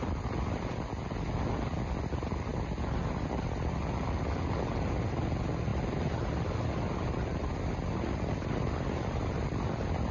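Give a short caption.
Morantz M-115 ultrasonic cleaning tank running with a heavy metal part submerged in the cleaning solution: a steady, loud rushing noise of the tank at work.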